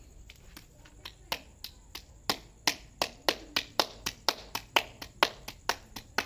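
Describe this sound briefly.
Bare hands slapping a ball of roti dough back and forth between the palms to flatten it into a round for the tandoor. A few scattered pats come first.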